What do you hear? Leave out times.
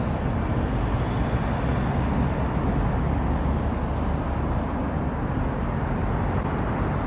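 Steady road traffic noise from cars going round a roundabout, with a few short high chirps of small birds over it.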